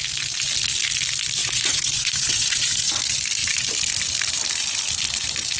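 Water gushing steadily in a stream from the bottom of a flooded sailboat's hull and splashing onto concrete: floodwater draining out of the boat.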